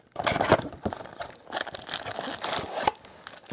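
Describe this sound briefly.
Plastic wrapping on trading-card boxes and packs being crinkled and torn by hand, in irregular bursts with short pauses.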